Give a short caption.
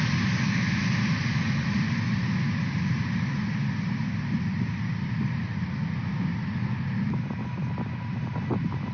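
Engines of a four-engine widebody jet airliner roaring as it lands and passes close by, with a whine that falls in pitch as it goes past.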